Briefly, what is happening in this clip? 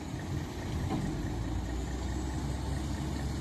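Caterpillar 950E wheel loader's diesel engine running and revving up and down in repeated cycles as the loader works, with a high whine that rises as it revs and drops as it eases off.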